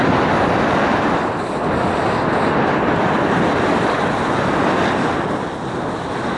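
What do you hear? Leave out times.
Skis sliding and scraping over snow during a descent, mixed with wind rushing on the microphone.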